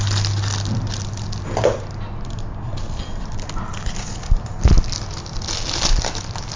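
Thin clear plastic packaging crinkling as it is snipped open with scissors and pulled off a silicone pop-it fidget toy. A couple of sharp taps come a little over four seconds in.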